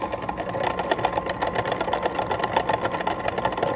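Homemade rotary concentrator, a bottle turned on a small tumbler's rollers, running: a steady motor hum with a fast, even rattling clatter as it turns.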